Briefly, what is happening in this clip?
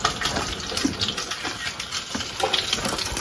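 Fish deep-frying in a pan of hot oil: a steady sizzle with small crackles.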